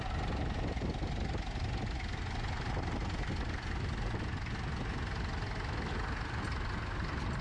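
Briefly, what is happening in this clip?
Massey Ferguson tractor engine running steadily under load as it pulls a mounted plough through stubble.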